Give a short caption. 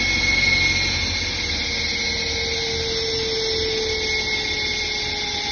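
GEC electric motor running quietly, a faint steady low hum with a thin whine that drifts slightly lower in pitch now and then.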